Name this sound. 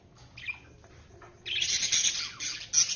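budgie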